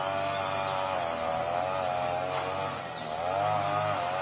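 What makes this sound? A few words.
buzzing drone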